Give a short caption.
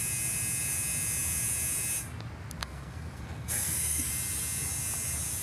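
Electric tattoo machine buzzing steadily as the needle works.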